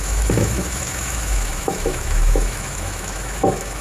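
Sliced apples sizzling in a hot pan of melted butter and brown sugar, a steady frying hiss. A few short knocks sound over it, the loudest near the end.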